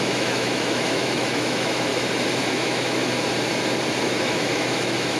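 Steady airliner cabin noise during taxi: the air-conditioning rush and the jet engines at idle, with a constant low hum underneath and no changes.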